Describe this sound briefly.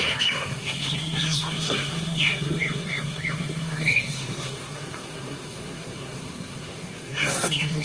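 Small birds chirping in quick runs of short high notes, a few times, over a low steady hum, with a few light clicks.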